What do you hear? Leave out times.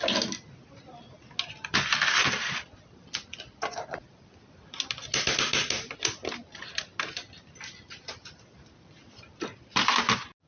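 Irregular clicks, taps and clatter of small hand tools and a car stereo's front-panel circuit board being handled on a workbench.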